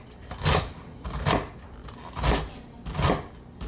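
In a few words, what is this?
knife chopping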